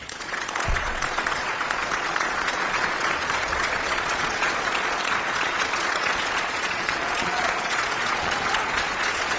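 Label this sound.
applause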